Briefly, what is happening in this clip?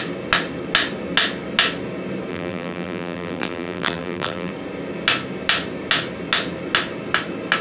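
Hand hammer striking a red-hot mild steel bar on an anvil.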